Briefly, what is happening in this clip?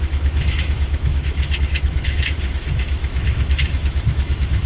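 Wind buffeting the camera microphone on a small sailboat under sail, heard as a steady low rumble with light ticks and patters scattered through it.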